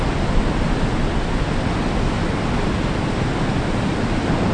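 Heavy ocean surf breaking on a beach: a steady wash of noise from rows of breaking waves.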